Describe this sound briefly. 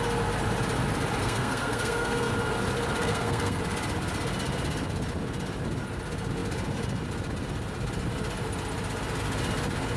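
Massey Ferguson 168 tractor's four-cylinder diesel engine running steadily while it tows and drives a Schuitemaker Feedo 70 feed wagon that is unloading feed.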